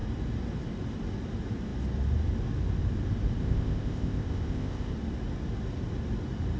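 Steady low vehicle rumble heard from inside a car moving slowly behind a transit bus. It swells a little about one and a half seconds in.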